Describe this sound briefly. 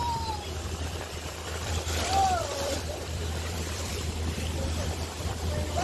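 A motorboat running at speed: a steady low rumble under the rush of its foaming wake, with people's voices heard over it throughout.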